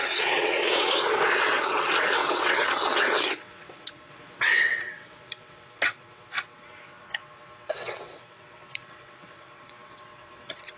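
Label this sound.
spoon on plate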